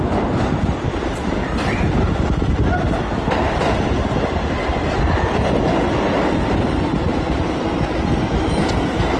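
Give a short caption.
An R211A subway train pulls into the station on the far track, its wheels rumbling and clicking over the rail joints, growing louder as it nears.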